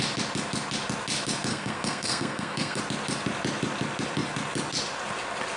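Hand-held caraway spice jar worked over the pot: a quick, even series of sharp clicks, about six a second, which stops about five seconds in.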